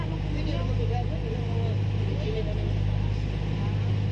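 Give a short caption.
Ferry's engines running steadily, a continuous low drone with a slight slow throb, heard on board the moving vessel, with faint voices behind it.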